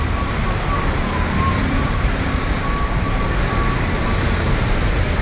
Zhongzheng Road - in the street
Traffic Noise, Sony PCM D50 + Soundman OKM II
Zhongli City, Taoyuan County, Taiwan, August 2013